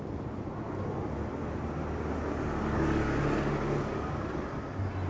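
Street traffic with a motor vehicle passing close by: its engine hum grows louder to a peak about three seconds in, then fades.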